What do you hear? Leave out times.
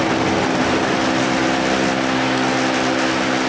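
Steady mechanical hum of a running fan-type machine, holding several level pitches.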